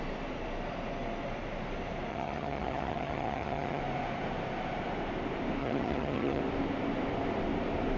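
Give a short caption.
Running sound heard inside a Seibu 6000 series train car, with its original unrenewed Hitachi GTO-VVVF inverter: wheel and tunnel rumble under the inverter and traction-motor whine.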